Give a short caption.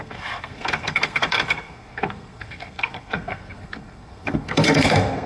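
Irregular clicks, knocks and clatter of hard console trim and shifter hardware being handled and fitted around a car's floor shifter.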